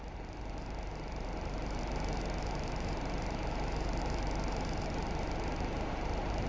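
Steady low rumble inside a closed car cabin: the parked car's engine idling.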